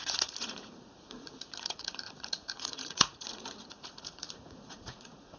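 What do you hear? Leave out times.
Plastic parts of a Bandai DX Deka Wing Robo toy being handled and transformed: irregular clicks, snaps and rattles as pieces are moved and locked into place.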